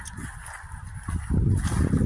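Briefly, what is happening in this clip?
Footsteps through dry, mown grass at a walking pace, over an uneven low rumble of wind buffeting the microphone.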